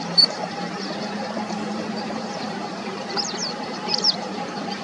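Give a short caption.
Small birds chirping in the background: short high calls scattered throughout.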